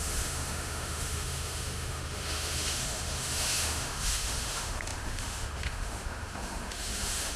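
Steady low rumble of wind buffeting the microphone, with a few faint clicks scattered through it.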